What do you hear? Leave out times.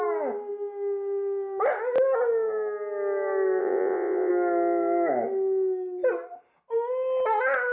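Weimaraner howling in long, slowly falling notes, one after another.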